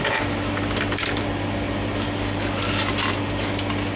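A few short clicks and knocks of hard plastic and small metal parts being handled during a computer teardown: one near the start, one about a second in and a fainter one about three seconds in, over a steady low electrical hum.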